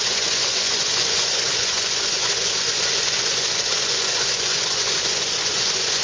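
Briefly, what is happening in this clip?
Pyrotechnic ground fountains (gerbs) hissing loudly as they spray sparks.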